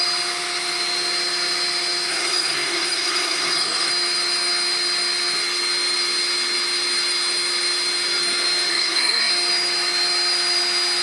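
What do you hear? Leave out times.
A steady mechanical whir and hiss with a few constant tones, unchanging throughout, such as a running motor or fan makes.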